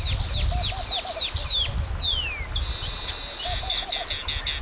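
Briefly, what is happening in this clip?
Wild birds singing and calling in open country.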